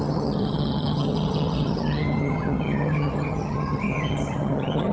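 Small birds chirping and warbling in short high notes and glides over a steady low rumble.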